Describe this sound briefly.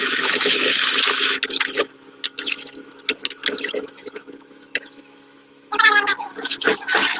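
Tap water running into a pot in a kitchen sink, with splashing as chicken feet are rubbed clean in the water.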